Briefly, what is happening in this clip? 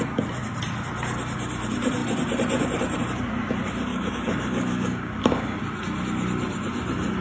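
Coloured pencil shading on paper: faint, steady scratching of the pencil lead rubbing back and forth across the sheet.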